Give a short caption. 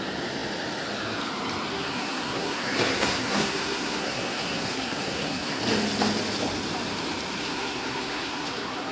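Firehouse apparatus bay's overhead sectional door rising on its electric opener, running steadily.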